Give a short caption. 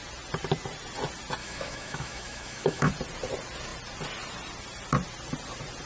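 Handling noise from plastic toy horse figures being moved about on a wooden floor: scattered light taps and clicks, with a few sharper knocks spread through.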